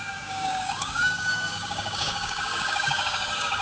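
A police siren, faint against the narration's level, sounding as the rapid-response units move in. Its tone glides up about a second in and then holds high, with a fast pulsing beneath it.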